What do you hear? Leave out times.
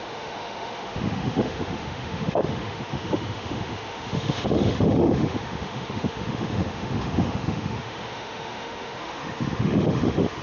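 Fast-flowing river rushing steadily over rocks.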